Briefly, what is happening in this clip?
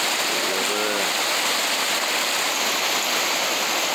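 Steady rush of river water pouring over a low weir and running through the rapids below it.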